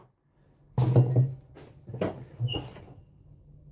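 Handling noise of a handsaw and the wooden tooth-cutting jig on a workbench: a few separate knocks and clatters, one with a brief ringing tone about two and a half seconds in, then quieter.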